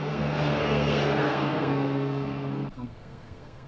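A steady engine-like mechanical hum with a hiss, swelling slightly and then cutting off abruptly about three seconds in.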